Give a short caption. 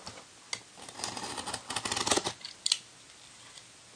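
Cardboard shipping box being cut open with a small handheld cutting tool: sharp clicks.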